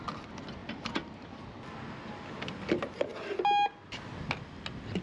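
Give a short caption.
Service-station fuel dispenser pumping diesel into a car's tank: a steady motor hum with the rush of fuel through the nozzle.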